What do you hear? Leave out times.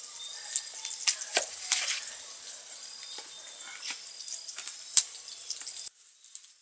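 Chicken sausages frying in oil in a pan over a wood fire: a steady sizzle.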